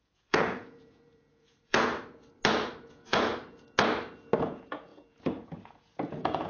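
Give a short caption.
Mallet blows on a round steel cutter, punching a circle out of leather on a wooden bench: about ten knocks.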